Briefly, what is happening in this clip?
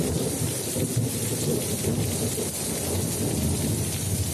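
Heavy rain pouring steadily with a hiss.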